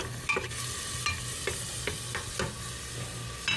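Chopped onion and garlic sizzling steadily in clarified butter in an aluminium pressure-cooker pot. A spoon stirs them, knocking against the pot in about a dozen sharp, uneven clinks that are the loudest sounds.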